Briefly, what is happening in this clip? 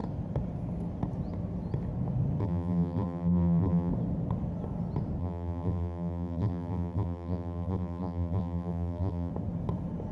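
Soccer ball being juggled on the foot.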